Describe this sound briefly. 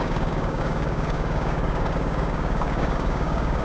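Motor scooter's small engine running steadily while riding, over a low rush of wind and road noise.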